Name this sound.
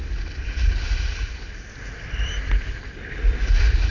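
skiing wind noise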